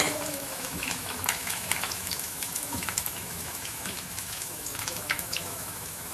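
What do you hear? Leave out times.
Battered mushroom pieces sizzling in hot oil in a kadai, with a few sharp clinks of a wire-mesh skimmer against the pan as they are scooped out.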